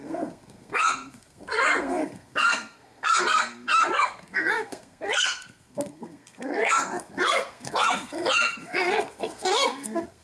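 Young puppies yipping and barking over and over in short, high-pitched calls, about two a second, with brief pauses about five and a half seconds in and near the end. The breeder takes it for the puppies calling to go back to their mother.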